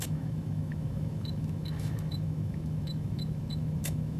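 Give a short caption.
Olympus OM-D E-M1 Mark III mirrorless camera's shutter firing again and again at irregular intervals, single clicks and quick pairs, over a steady low hum.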